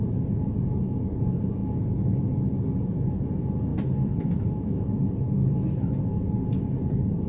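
Steady low rumble of a big store's background noise, with a faint steady hum over it and a couple of faint clicks, about three and a half and six and a half seconds in.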